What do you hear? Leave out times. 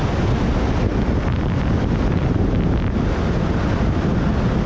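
Heavy wind rushing over the microphone of a moving motorcycle, with the bike's engine running steadily underneath.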